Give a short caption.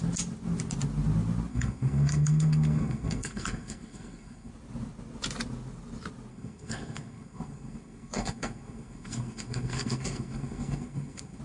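Hands handling small plastic phone accessories and a cardboard box: irregular sharp clicks and taps with light rustling between them.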